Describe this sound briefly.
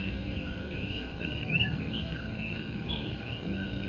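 A chorus of Puerto Rican coquí frogs: many overlapping two-note high whistled "co-kee" calls, repeated rapidly and without a break.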